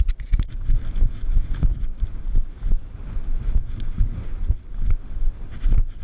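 Irregular low thumps and knocks as the wearer of a body-worn camera handles gear and moves about on sand and rock, with low rumble on the microphone. A quick run of sharp clicks and rustles comes in the first second.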